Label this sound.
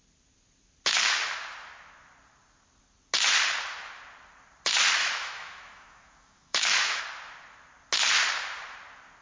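rifle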